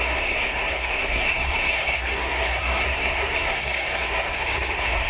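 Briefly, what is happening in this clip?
Mercedes-Benz E63 AMG driving at speed, heard as a steady low rumble with wind and road noise and no clear rise or fall in engine revs.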